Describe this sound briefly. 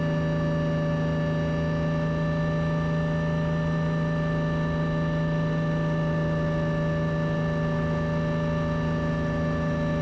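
Hummingbird helicopter's engine and rotor running steadily, heard from inside the cabin: a loud, even drone with a strong low hum and a set of steady higher tones over a low rumble.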